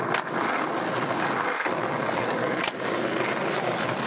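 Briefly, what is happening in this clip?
Skateboard wheels rolling steadily over rough tarmac.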